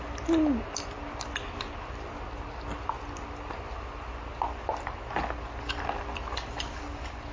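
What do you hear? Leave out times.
People eating boiled chicken by hand: scattered small clicks, smacks and taps over a steady low hum.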